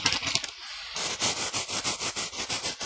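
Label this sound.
scraping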